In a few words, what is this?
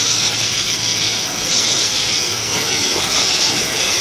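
insects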